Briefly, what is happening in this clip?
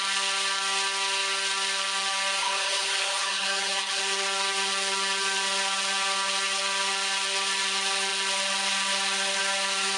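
T-Motor U13 (100kV) brushless motor driving a 29x9.5 three-blade carbon propeller, spooling up to full throttle.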